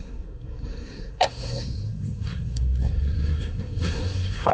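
Low steady hum of a shop machine, growing a little about two seconds in, with a few light metallic clicks and one sharp knock near the end.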